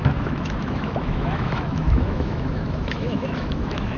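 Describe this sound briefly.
Boat moving across choppy lake water.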